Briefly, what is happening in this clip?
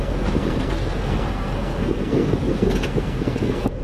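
Steady low engine hum inside a vehicle's cab.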